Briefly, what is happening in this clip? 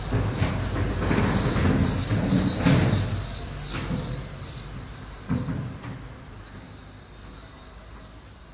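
Many small birds chirping in a dense, overlapping chorus over a low background rumble of outdoor ambience.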